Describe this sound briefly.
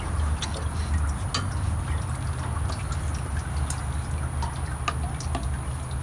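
A few scattered sharp clicks and knocks of tools and metal parts being handled around a tractor's radiator and hoses, over a steady low hum.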